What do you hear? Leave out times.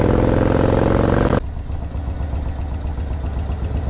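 Motorcycle engine under way, its pitch rising as it accelerates, with wind rush.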